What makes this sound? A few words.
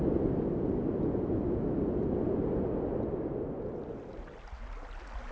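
rumble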